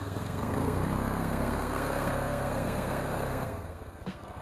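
ATV engine running under throttle on a muddy track. The engine note eases off for a moment about four seconds in, then picks up again.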